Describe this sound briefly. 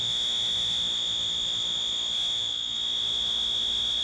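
Wheelock MT fire alarm horn sounding one steady, high continuous tone after a pull station is pulled, keeping on without cutting out on its new bell-wire hookup.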